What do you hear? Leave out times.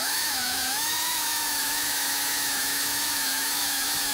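FPV drone's electric motors and propellers whining at full loudness, the pitch dipping and rising repeatedly as the throttle is worked.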